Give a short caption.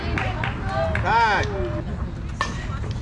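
Players' voices shouting and calling across a softball field.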